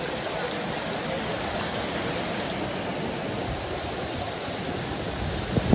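Steady rush of water pouring down into a washout beneath collapsed road pavement, with a short low rumble near the end.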